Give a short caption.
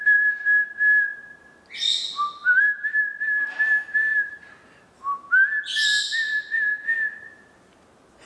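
A person whistling to a parrot in about four phrases. Each phrase is a short lower note stepping up into a long, steady held note. Short breathy bursts fall between phrases.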